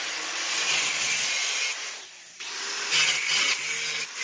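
Electric angle grinder with a cut-off disc cutting through overlapping sheet-steel body panel. The cut breaks off for a moment about two seconds in, then resumes, and the sound eases lower near the end.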